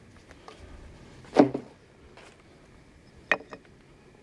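A few short knocks from gear being handled: the loudest about one and a half seconds in, and two smaller ones close together near the end.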